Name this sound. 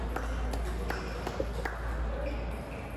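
table tennis ball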